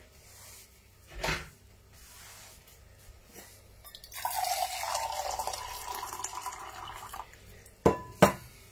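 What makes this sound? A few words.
pouring water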